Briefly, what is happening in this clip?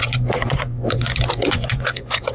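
Computer keyboard typing: quick, irregular runs of key clicks as a word is corrected and typed out, over a low steady hum.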